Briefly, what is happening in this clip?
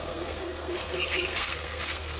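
Gloved hands sprinkling and rubbing a dry spice mix onto raw tuna pieces in a steel tray.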